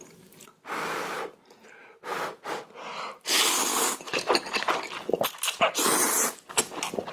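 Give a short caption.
Person slurping spicy instant ramen noodles off chopsticks.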